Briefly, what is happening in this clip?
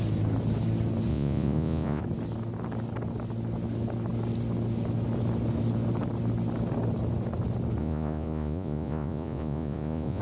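Small boat's motor running steadily under way, a constant low hum.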